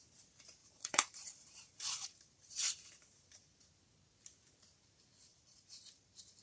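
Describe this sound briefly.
Handheld lever border punch cutting through a strip of patterned paper.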